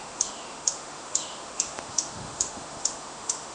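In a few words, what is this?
junco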